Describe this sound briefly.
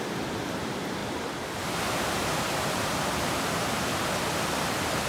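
Fast, deep river rushing over granite rapids: a steady rush of water.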